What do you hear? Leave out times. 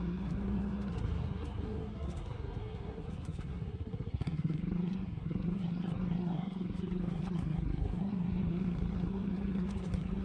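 Small motorcycle engine running steadily as it rides along, its pitch shifting a few times with the throttle.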